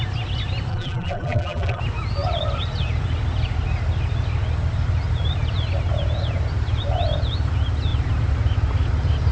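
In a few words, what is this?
diesel locomotive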